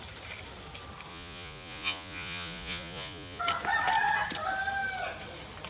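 A rooster crows once, starting a little under three and a half seconds in and lasting about two seconds, with scattered small clicks and ticks around it.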